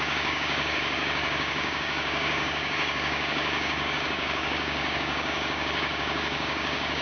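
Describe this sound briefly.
Large band sawmill running, a loud steady machine drone from its drive.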